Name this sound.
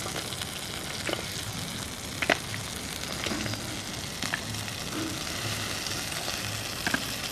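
frying food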